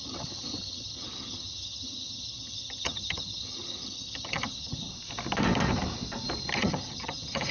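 Insects chirring steadily. About four and a half seconds in come metal clicks and a heavy clunk, then a run of rattling clicks as a combination dial and handle are worked on a lock that won't open, its dial not turning properly.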